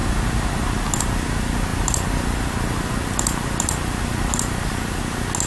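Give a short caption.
Computer keyboard and mouse being worked in scattered, irregular sharp clicks, about a dozen in all, over a low steady hum.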